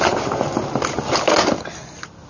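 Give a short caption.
Kids' scooter wheels rolling and clattering on brick paving during tricks such as 90s and bunny hops, in irregular scraping bursts.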